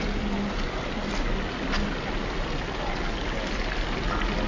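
Outdoor street ambience: a steady hiss like running water, with faint indistinct voices and a few light clicks.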